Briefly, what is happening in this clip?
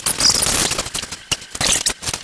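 Computer keyboard keys clattering in a rapid, dense run of clicks, played back sped up, with brief pauses.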